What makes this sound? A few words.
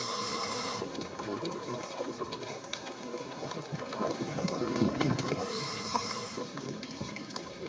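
scuba regulator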